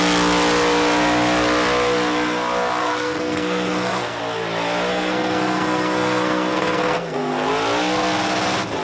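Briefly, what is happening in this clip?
Supercharged V8 of a VK Commodore held at high revs through a burnout, over the noise of its spinning rear tyres. Its pitch drops and climbs back several times as the throttle is worked.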